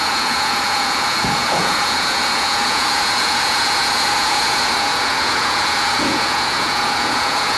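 Sawmill band saw running steadily and loud, a hissing whine with a strong high ringing tone, with a few faint knocks.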